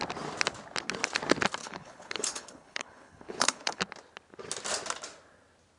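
Footsteps on grass and sandy ground with rustling gear and brush, in irregular crackling bursts that stop about five seconds in.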